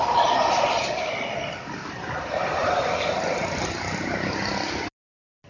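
A heavy cargo truck and a tour bus passing close by: continuous engine and tyre noise, loudest about half a second in, which cuts off suddenly near the end.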